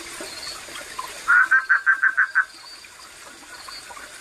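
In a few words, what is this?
frog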